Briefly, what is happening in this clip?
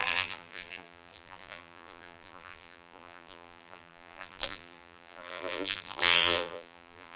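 Balut (boiled fertilised duck egg) shell cracking and being peeled by hand, close up, in irregular clusters of sharp crackles, with biting and chewing in between.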